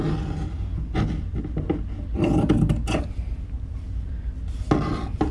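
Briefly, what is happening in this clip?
Scissors snipping slots into a dry fiberglass cloth disc, in several short runs of cuts, with the cloth rustling and rubbing on the table as it is handled and smoothed flat.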